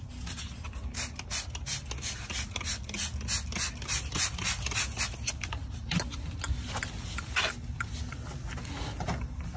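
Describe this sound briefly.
A cloth rubbing and scraping over an upholstered car door panel.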